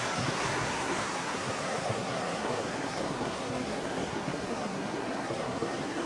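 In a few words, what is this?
ocean surf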